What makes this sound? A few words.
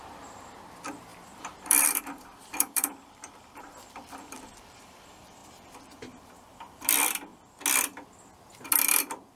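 wrench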